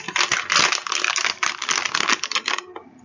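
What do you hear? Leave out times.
A foil Domez blind-bag packet crinkling and crackling as it is picked up and handled.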